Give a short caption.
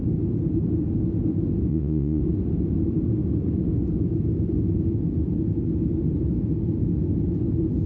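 Cabin noise inside a Boeing 737-800 at takeoff.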